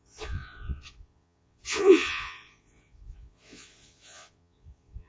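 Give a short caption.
Plush toys being handled and set down on a carpet, with soft rustles and low bumps.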